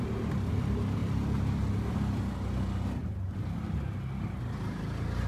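Auto-rickshaw's small engine running steadily as it drives along, heard from inside the open passenger cabin as a loud, low drone with road noise.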